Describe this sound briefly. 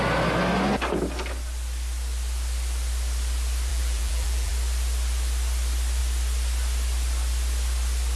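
Dark ambient drone from a horror film's soundtrack.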